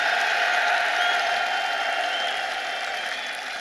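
Crowd applause, an even wash of clapping that slowly dies down.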